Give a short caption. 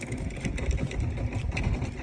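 Wind buffeting the microphone, a gusting low rumble that swells and falls irregularly.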